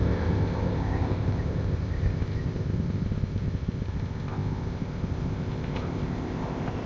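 Mondial SFC 50 cc scooter engine running under the rider. It is rolling at low speed through a turn, and about halfway through it settles into an even, low putter of rapid pulses.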